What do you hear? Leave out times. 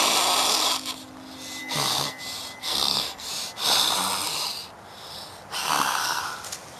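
Raspy, breathy growls imitating a werewolf.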